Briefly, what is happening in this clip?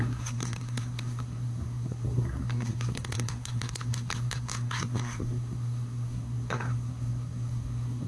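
Small clicks and scratches of a clip-on phone camera lens being taken apart and refitted by hand.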